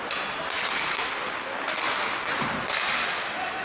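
Ice hockey play on the rink: a few sharp clacks of sticks and puck, the loudest about three seconds in, over a steady hiss of skates on the ice.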